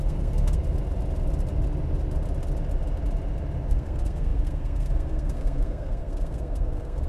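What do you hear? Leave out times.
Diesel engine of a custom soft-top Land Rover Defender 90 running steadily as it drives along, with road noise.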